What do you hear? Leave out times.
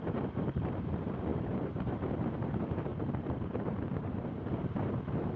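Wind buffeting the microphone of a moving vehicle, with road and engine noise underneath: a steady, heavy rumble that does not change.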